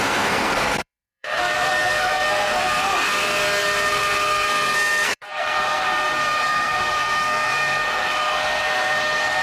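Loud, steady noise of houses burning, with several high whistling tones held over it, cut twice by brief silences.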